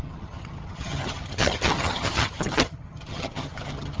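Plastic bags of pine-bark mulch crinkling and scraping as a full bag is pulled out of a car boot, the crackling thickest between about one and a half and three seconds in.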